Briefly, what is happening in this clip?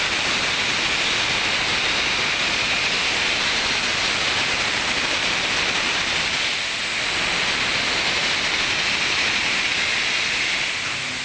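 Steam locomotive gives one short whistle blast.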